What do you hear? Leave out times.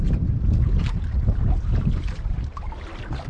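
Strong wind buffeting the microphone on a small outrigger boat at sea, with choppy water splashing and knocking against the hull and bamboo outriggers.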